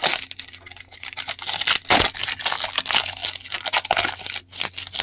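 Crinkling of a clear plastic card sleeve and a foil trading-card pack being handled and torn open, with a sharp rip about two seconds in.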